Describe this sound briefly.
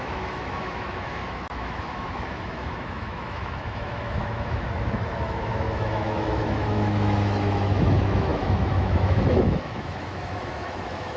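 Diesel locomotives of a freight train running past, a steady engine rumble.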